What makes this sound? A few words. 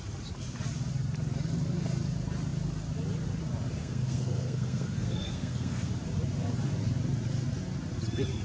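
engine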